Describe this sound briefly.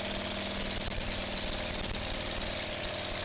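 A 1/3-scale model Kinner B5 five-cylinder radial engine running steadily with its propeller spinning.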